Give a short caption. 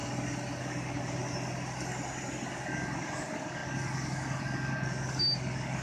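Diesel engine of a road milling machine running steadily as the machine creeps on its tracks onto a lowboy trailer.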